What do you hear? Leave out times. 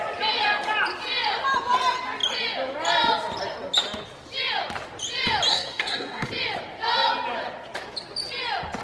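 A basketball dribbling and bouncing on a hardwood gym floor during live play, with repeated sharp bounces. Voices of players and the crowd carry and echo through the gymnasium around it.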